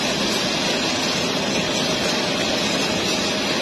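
Poultry slaughter-line machinery running: a loud, steady mechanical noise that does not change.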